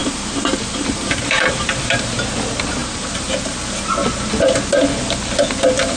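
Handling noise from a slow cooker's metal housing being turned over in the hands: scattered light clicks and knocks, with a cluster of them near the end.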